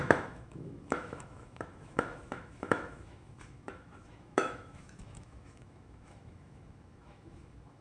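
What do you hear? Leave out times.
A metal pipe used as a rolling pin, rolling and knocking on a wooden tabletop as it flattens a sheet of clay.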